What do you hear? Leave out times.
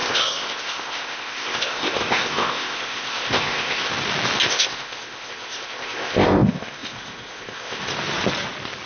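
Heavy rain and hail coming down, a steady dense hiss scattered with sharp ticks of hailstones striking.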